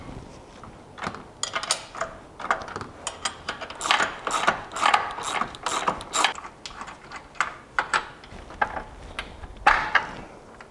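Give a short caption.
Socket ratchet clicking in quick uneven runs as an 18 mm control arm bolt is loosened while the other end is held with a wrench, with light metal clinks of the tools.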